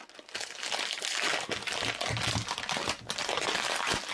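Gold foil wrapper of a 2015 Panini Black Gold football card pack crinkling in irregular bursts as it is pulled open by hand, with a short knock near the end.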